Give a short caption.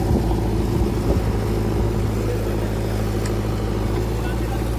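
Diesel engines of a JCB 3DX backhoe loader and an Escorts tractor running steadily at an even pitch. A few knocks and thuds stand out.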